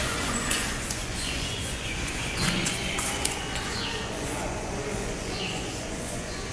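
Chalk scratching and tapping on a blackboard as words are written, a quick run of short sharp strokes, with a few brief high chirps among them.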